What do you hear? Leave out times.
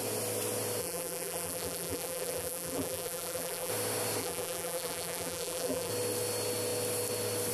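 Vacuum cleaner running steadily through a hose with a stiff-bristled brush attachment pushed over carpet: a constant motor drone with a steady whine. A few small crackles come through as grit and debris are sucked up.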